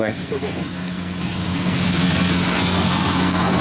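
A motor vehicle's engine running at a steady pitch, its hum and road noise growing gradually louder over the last three seconds as it approaches.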